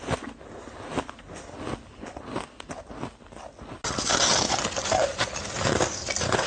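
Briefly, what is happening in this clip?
Close-miked biting and chewing of soft, powdery frost ice: crisp crunching and crackling, with no talking.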